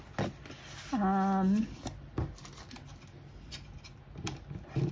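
Light handling of paper and plastic packaging: a few soft clicks and taps, with a short hummed note about a second in.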